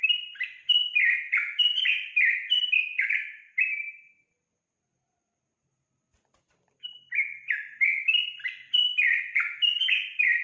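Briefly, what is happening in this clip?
Yellow-vented bulbul (trucukan) singing.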